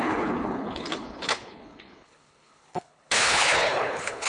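Hunting rifle shot about three seconds in, its report echoing on and fading slowly through the woods. Before it, the echo of an earlier shot dies away, broken by a couple of sharp clicks.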